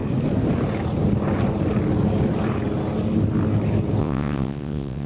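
Engine and propeller of a large radio-controlled Yak-52 model aircraft running at power in flight, a steady drone whose pitch shifts a little as the model manoeuvres.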